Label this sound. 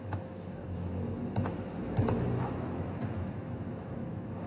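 computer clicks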